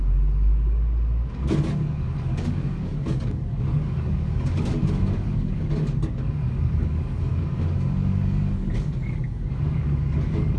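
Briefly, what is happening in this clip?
A vehicle's engine running at low speed, heard from inside the cab, speeding up and easing off several times as it maneuvers.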